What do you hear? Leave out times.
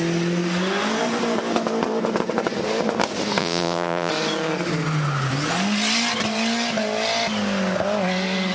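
Car engines revving as cars drive off, the pitch rising and falling in repeated sweeps.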